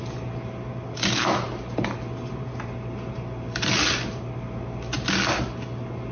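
Chef's knife slicing through a raw onion onto a wooden cutting board: four slow, separate cuts, each ending in a knock on the board, over a steady low hum.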